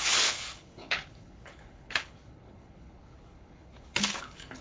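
A plastic drinks bottle being handled and drunk from. A loud rush of noise opens it, then come a few sharp clicks and crinkles of the plastic, and a louder crinkle about four seconds in as the bottle is tipped up to the mouth.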